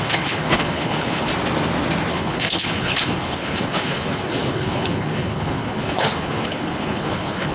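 Dog working a rubber food-puzzle toy, mouthing and nosing it about. Scattered short clicks and knocks from teeth and toy come twice just after the start, in a quick cluster about three seconds in, and again near the end.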